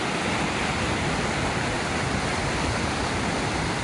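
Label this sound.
stream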